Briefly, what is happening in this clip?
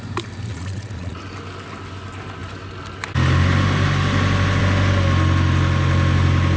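Small wooden ferry boat's engine running.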